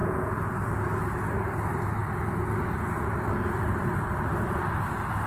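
Steady outdoor background noise with a low hum underneath and no single event standing out.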